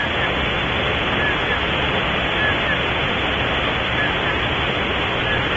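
Steady hiss from a live nest-cam microphone, with faint short bird chirps, often in pairs, repeating about every second or so.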